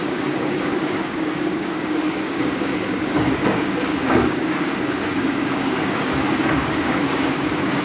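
Steady rushing hum of workroom equipment, with a few light knocks about halfway through as vases are set down on the eel tank's lid.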